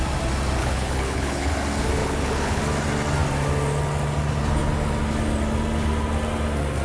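New Holland T7050 tractor's six-cylinder diesel engine running steadily, with the rattle of its hitched tipping trailer.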